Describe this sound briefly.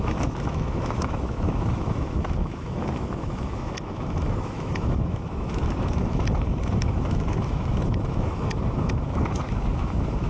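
Santa Cruz Bronson mountain bike descending dirt singletrack at speed: a steady rush of wind buffeting the camera microphone over the tyres rolling on dirt, with the bike's chain and frame rattling in scattered small clicks.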